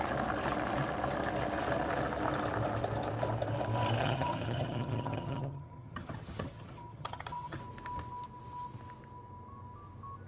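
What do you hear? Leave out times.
Coffee vending machine: a few clicks and short button beeps.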